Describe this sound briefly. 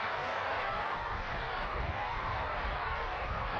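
Jet airliner's engines, a loud, steady rush with a low rumble beneath.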